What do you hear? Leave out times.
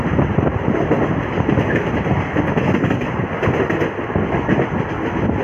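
Express passenger train running at speed, heard from an open coach doorway: a loud steady rush of wind and wheels with the rattle of the coaches on the track.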